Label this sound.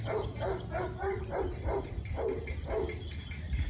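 dog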